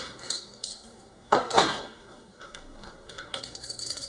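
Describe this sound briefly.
Metal tools and fasteners being handled while a milled workpiece is freed from a CNC router bed.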